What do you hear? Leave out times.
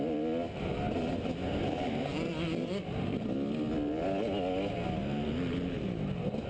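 Dirt bike engine heard close up from a camera mounted on the bike, revving up and down without a break as the bike is ridden hard along a rough trail.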